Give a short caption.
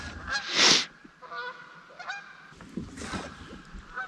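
Flock of geese honking overhead, repeated calls from several birds.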